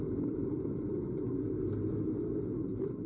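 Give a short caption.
Several Pure Stock race car engines running hard under racing load, a loud, steady engine sound that swells and eases a little as the cars circle the track.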